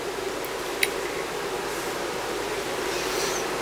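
Steady low hum over background hiss, with a faint click about a second in.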